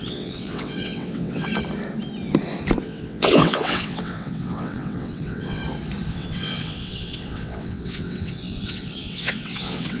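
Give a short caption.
Insects droning steadily at a high pitch.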